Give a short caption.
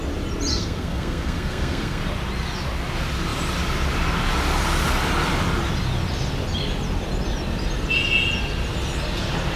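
Roosters crowing at dawn, a few times across the stretch, with other birds calling in short chirps.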